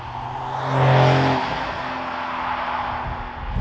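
Porsche 911 (992) Carrera S with its twin-turbo flat-six passing close by. Tyre noise and a steady engine note swell to a peak about a second in, then fade away as the car moves off.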